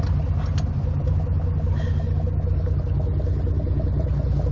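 Charter fishing boat's engine running, a steady low rumble.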